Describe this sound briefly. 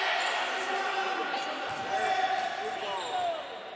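A basketball being dribbled on a sports-hall court, with players' and spectators' indistinct shouts and calls echoing through the hall.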